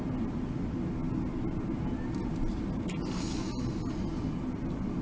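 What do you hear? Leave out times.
A steady low hum, as from a fan or motor, runs at an even level throughout.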